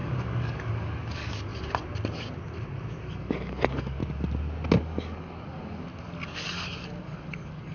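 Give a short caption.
Cats eating rice from plastic trays: scattered sharp clicks and scrapes of chewing and of the trays.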